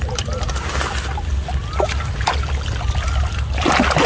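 Water trickling and dripping from a mesh fishing keep net as it is lifted and handled out of the river, with a few small clicks; the water noise swells loud near the end as more of the net comes up.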